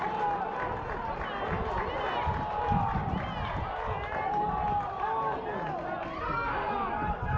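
Several people shouting and yelling at once, high-pitched calls overlapping throughout: spectators and players calling out during a baseball play.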